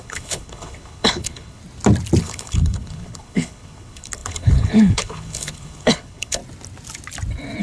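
Water lapping against a small outrigger fishing boat's hull, with scattered knocks and a few low thumps.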